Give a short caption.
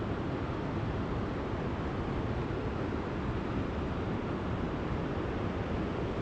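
Steady, loud rush of a big mountain waterfall and its torrent close by: the Sultan waterfall in Dzhily-Su, unchanging throughout.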